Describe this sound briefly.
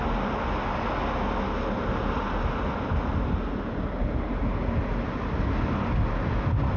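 Audi A8 saloon driving on the road: a steady rumble of engine and tyre noise.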